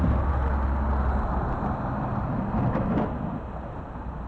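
A car passing on the wet street, a rushing tyre hiss that dies away about three and a half seconds in.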